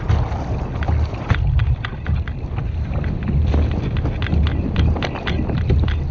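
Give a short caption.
Wind buffeting the microphone with a heavy low rumble.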